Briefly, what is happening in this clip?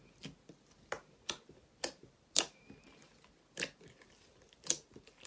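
Glossy glitter slime squeezed and kneaded by hand in a glass dish.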